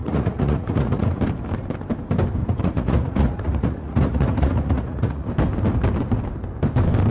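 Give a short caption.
Starmine fireworks: a rapid-fire barrage of aerial shells bursting in a dense, continuous string of loud bangs.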